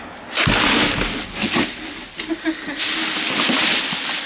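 Clear plastic trash bags crinkling and rustling loudly as they are stepped on and handled inside a metal dumpster, with a thump about half a second in and another loud burst of crinkling near the end.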